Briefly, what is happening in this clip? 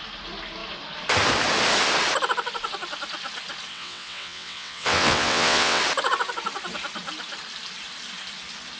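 Tofu cubes dropped into hot oil in a frying pan.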